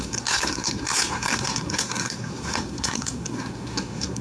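Foil wrapper of a baseball card pack crinkling and tearing as it is ripped open by hand, with a string of sharp crackles that die away after about three seconds.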